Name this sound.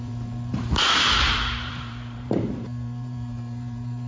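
baseball bat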